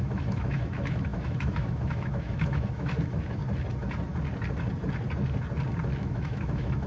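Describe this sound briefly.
Kenmore 80 Series top-load washing machine agitating during its deep rinse: a steady low motor and transmission hum with water sloshing in the tub.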